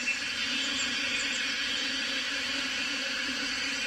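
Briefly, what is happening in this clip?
Honey bee swarm buzzing: a steady low hum of many wingbeats from bees clustered and flying around the swarm.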